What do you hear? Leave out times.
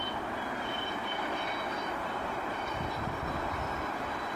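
Class 37 and Class 20 English Electric diesel locomotives running coupled together, a steady engine and rail noise with faint high-pitched tones that come and go.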